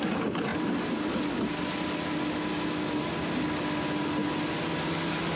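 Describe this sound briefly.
Hyundai crawler excavator's diesel engine running at working revs, with a steady hydraulic whine that changes pitch now and then as the boom and grapple move.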